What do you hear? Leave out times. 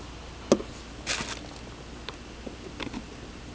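Scattered small clicks and scrapes of handling, the acid bottle and the camera being moved.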